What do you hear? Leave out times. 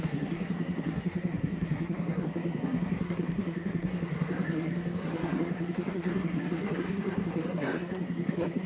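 Freight cars rolling slowly past on the next track, with wheel clatter and scattered knocks.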